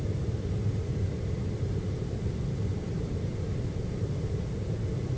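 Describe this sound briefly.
Library room ambience: a steady low rumble.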